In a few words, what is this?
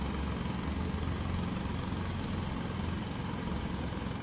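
jackhammer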